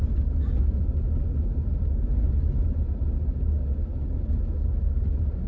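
Steady low rumble of a car driving along a street: engine and road noise.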